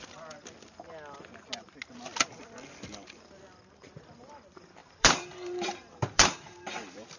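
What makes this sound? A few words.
shotgun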